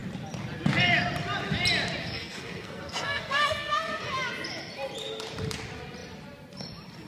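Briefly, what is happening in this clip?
Basketball bouncing on a hardwood gym floor during play, with the squeak of sneakers and shouting voices echoing in the hall.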